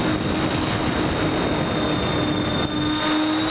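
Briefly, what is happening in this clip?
RC model airplane's motor and propeller running under power through takeoff and climb: a steady high whine with rushing wind noise on the onboard microphone.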